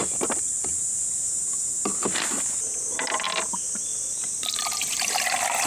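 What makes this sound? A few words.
pouring water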